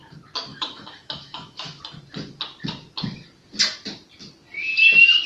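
Indian ringneck parakeet chattering in a run of short, quick calls, about four a second, then giving a loud, slightly rising whistle about four and a half seconds in.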